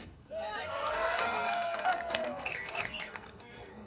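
A single sharp pop as a pitched baseball smacks into the catcher's mitt, followed about half a second later by several people shouting and cheering at once for a couple of seconds, then dying down.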